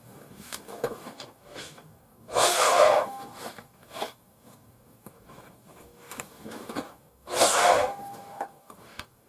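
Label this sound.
breathing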